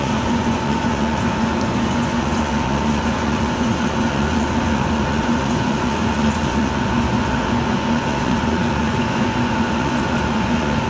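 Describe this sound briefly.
A steady machine hum with two held tones, one low and one higher, over a constant noisy background.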